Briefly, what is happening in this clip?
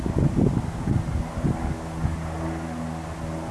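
Cessna 172N Skyhawk's four-cylinder Lycoming engine and propeller droning steadily as the single-engine plane climbs away overhead.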